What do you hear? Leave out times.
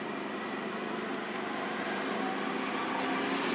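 Steady outdoor background noise, an even hiss and hum with no distinct event standing out.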